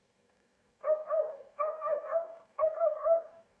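A woman's voice imitating sea lion barks: three loud, high-pitched barking calls, each of two or three short syllables, starting about a second in.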